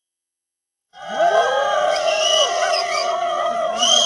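A group of men and women cheering together in long, drawn-out whoops. Many voices come in at once about a second in, rising and then holding overlapping pitches.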